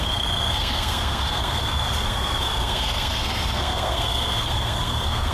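Crickets trilling steadily in a high pitch, the trill shifting slightly in pitch now and then, over a faint low rumble.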